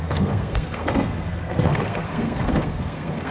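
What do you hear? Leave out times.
Fishing kayak moving across calm sea water, with a steady low rumble of water and wind on the hull.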